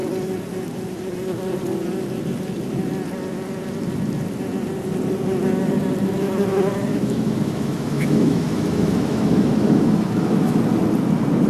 Silwood Park, Ascot, UK - Wasps' nest
A wasps' nest in the base of a fallen tree, near a road, and under a Heathrow airport flight path. Recorded on a Sony PCM-M10 with Naiant stereo lavaliere mics lowered close to the nest.
31 August 2016, 11:30